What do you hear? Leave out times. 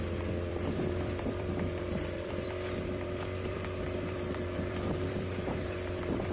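A small fishing boat's engine running steadily with a constant low hum, while irregular knocks and rustling come from catch and gear being handled on deck.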